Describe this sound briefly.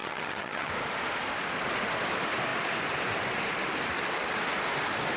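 Small sea waves breaking and washing up onto a sandy shore: a steady rush of surf that swells and eases gently.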